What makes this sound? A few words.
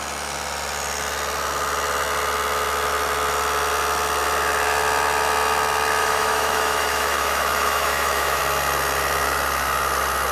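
milling machine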